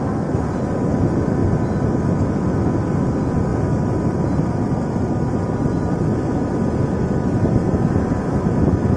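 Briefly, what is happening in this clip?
Multirotor drone hovering close by, its propellers giving a steady, even whine over a constant rushing background noise.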